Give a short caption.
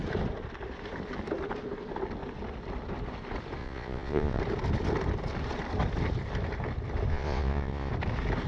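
Mountain bike riding fast down a rocky gravel trail: tyres crunching over stones and the bike rattling and knocking over bumps.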